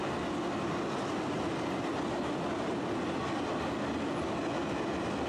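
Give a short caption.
Freight train of autorack cars rolling past: a loud, steady rumble of steel wheels on rail, with no breaks or sudden events.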